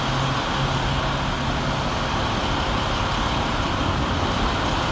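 Crane truck's engine running steadily as it powers the hydraulic boom, heard as a low hum, clearest in the first half, under a constant outdoor hiss of engine and traffic noise.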